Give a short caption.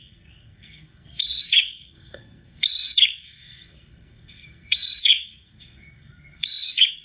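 Caged prenjak singing.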